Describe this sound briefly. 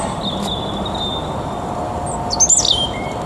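European robin singing.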